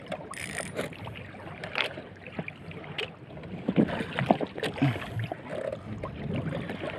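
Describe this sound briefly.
Choppy water sloshing against a small outrigger boat, with scattered irregular knocks and clicks from fishing gear being handled in the boat.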